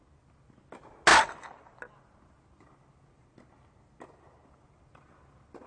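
A tennis ball striking hard near the net: one loud, sharp smack about half a second in that rings briefly around the hall. A few much fainter knocks follow at uneven intervals.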